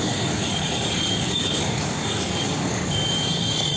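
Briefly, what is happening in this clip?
Outdoor ambience: a high chirping trill comes and goes in stretches over a steady low rumble, with a few faint ticks.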